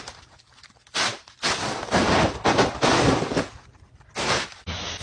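Dry fallen leaves crunching and crackling in a series of loud, irregular bursts as a cat pounces and burrows through a leaf pile close to the microphone, then a quieter, steadier rustle near the end.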